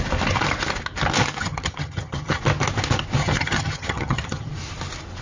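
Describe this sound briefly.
Paper flour bag crinkling and rustling as it is handled and tipped into a plastic storage container, with irregular small crackles and knocks.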